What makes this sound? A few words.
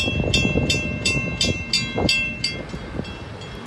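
drawbridge bell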